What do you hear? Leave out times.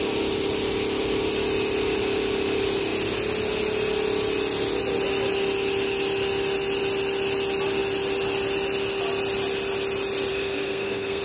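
Nylon zipper coil-forming machine running steadily, a continuous mechanical hum with one constant mid-pitched tone, as plastic monofilament is formed into zipper coil.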